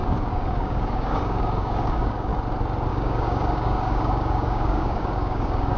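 Royal Enfield Himalayan's single-cylinder engine running steadily as the motorcycle cruises, mixed with wind and road noise.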